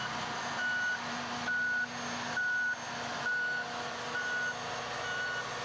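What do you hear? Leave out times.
A reversing alarm beeping over and over above the running diesel engine of heavy earthmoving plant, with a few clunks.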